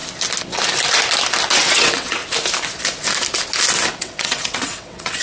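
Foil booster pack wrapper of a trading card game crinkling and tearing as it is opened, in irregular crackles that die away near the end.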